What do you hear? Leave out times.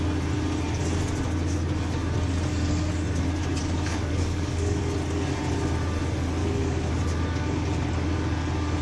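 New Holland tractor engine running steadily with a low drone, heard from inside the cab while driving. Scattered sharp clicks come through over the drone.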